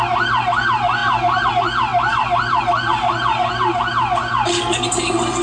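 Emergency-vehicle siren in a fast yelp, its pitch sweeping up and down about three times a second, cutting off about four and a half seconds in.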